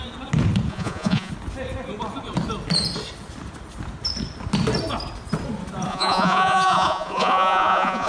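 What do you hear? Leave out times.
Basketball bouncing on a hardwood gym floor during a game, a string of sharp irregular thuds, with short high squeaks of sneakers on the floor.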